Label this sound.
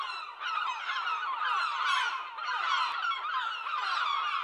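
bird flock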